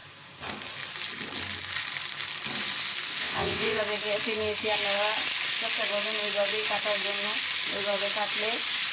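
Onion and garlic frying in hot oil in a pan, with tomato pieces going in. The sizzle starts about half a second in and gets louder in two steps, around two and a half and four and a half seconds in, as the wet tomato hits the oil. A voice is heard over it from about three and a half seconds in.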